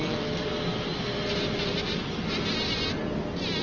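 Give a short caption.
Bumblebee buzzing.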